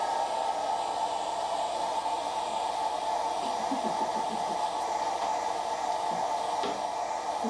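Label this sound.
hair dryer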